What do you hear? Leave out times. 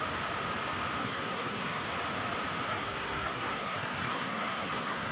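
Steady rushing of water pouring over a wide, rocky river cascade, with a thin steady high tone running through it.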